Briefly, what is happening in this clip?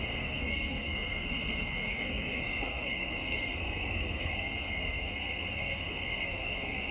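Night chorus of crickets and other insects: a steady, shrill, pulsing trill, with a fainter higher hiss above it and a low steady rumble underneath.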